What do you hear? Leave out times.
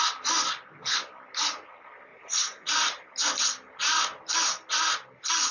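Small hobby servo whirring in short bursts, about eighteen of them, as it swings the airboat's rudder back and forth under joystick control.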